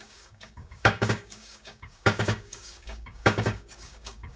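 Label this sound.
hydraulic jack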